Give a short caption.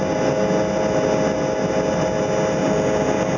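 Airliner engines and airflow heard from inside the passenger cabin during the climb after takeoff. It is a steady rushing noise with a constant whine over it.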